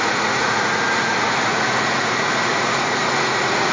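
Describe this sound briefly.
Loud, steady machinery noise in a ship's engine room, with faint whining tones that waver slightly in pitch.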